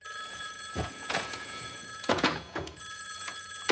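A rotary desk telephone ringing twice, each ring a steady multi-tone bell lasting about two seconds and one second, with a short pause between. The second ring stops just before the end with a knock as the receiver is lifted, and there are a few soft knocks and paper rustles from handling a folder in between.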